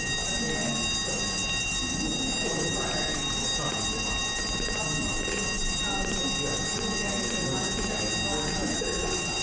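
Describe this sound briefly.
Division bells ringing steadily, the signal that a division (a counted vote) has been called, under a murmur of voices.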